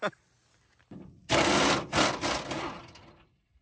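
Air impact wrench hammering for about two seconds on a cab body-mount bolt, working it loose, then stopping.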